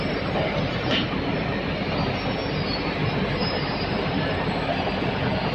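MACREAT LDBX2116 drum wood chipper running, a steady rumble with a dense rattling clatter.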